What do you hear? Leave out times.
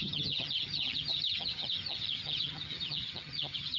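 Chickens: chicks peeping in a rapid, unbroken stream of short, high, falling peeps.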